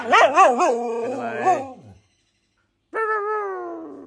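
A dog howling: a wavering call whose pitch rises and falls about four times over two seconds. After a short silence comes a second, longer call that slides downward and fades.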